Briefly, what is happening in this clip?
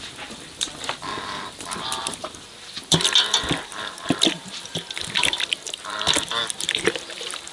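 Wet squelching and slapping of hands kneading chicken pieces in a thick marinade in an enamel bowl, in irregular bursts.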